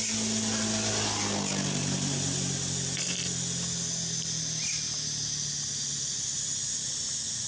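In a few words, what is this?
motor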